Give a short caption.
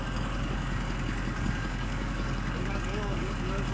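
Bucket truck's engine running steadily while its boom holds the bucket aloft.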